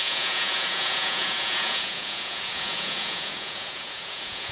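High-pressure jet sprinkler spraying a tall stream of water, a loud, steady hiss that eases slightly after about two seconds.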